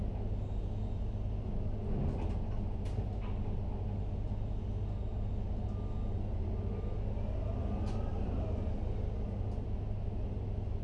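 Ship-to-shore container crane's drives heard from inside the operator's cab: a steady low rumble and hum. About halfway through, a motor whine rises and then falls as the hoist lifts the spreader, with a few light clicks and a short run of faint beeps.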